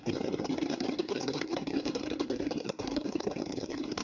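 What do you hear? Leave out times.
Fireworks display: rapid crackling and popping of bursting shells in dense volleys.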